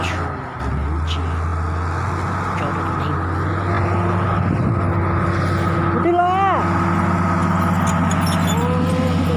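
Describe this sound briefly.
Diesel engines of a bulldozer and an excavator running steadily.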